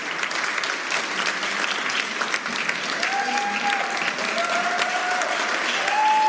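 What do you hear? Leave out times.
Audience applauding steadily.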